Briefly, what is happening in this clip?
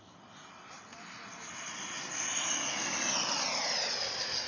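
Electric ducted-fan RC jet, with a JF 110 fan driven by an 840 kV HET motor, making a fast pass.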